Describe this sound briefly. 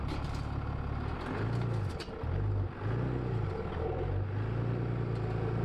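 Mercedes-Benz GLE 350d's six-cylinder diesel engine running.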